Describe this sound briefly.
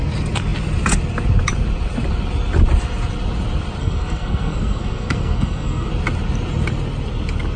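Scattered knocks and scrapes of a wooden stick packing potting soil into a pot, and of a black plastic pot being handled.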